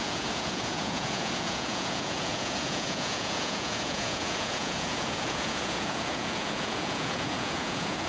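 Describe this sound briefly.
River whitewater rushing through a narrow rock canyon below.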